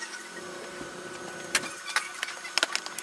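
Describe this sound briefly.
Sharp clicks from an analog multimeter's rotary range switch being turned and its test probes handled.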